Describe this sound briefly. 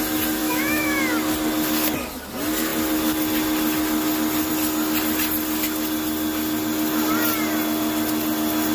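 Black+Decker electric pressure washer motor running under the hiss of its water spray.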